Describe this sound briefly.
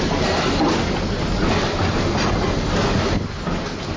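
Steam-hauled heritage train running on the rails, heard from on board: a steady rumble with repeated clicks of the wheels over the rail joints.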